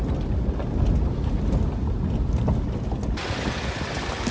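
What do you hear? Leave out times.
A Subaru Outback driving on a dirt forest track.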